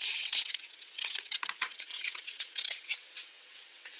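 Crinkling and crackling of packaging as a small plastic bathtub-shaped blind-pack container is opened by hand, with sharp clicks of the plastic. It is loudest in the first second, keeps crackling to about three seconds in, then quietens.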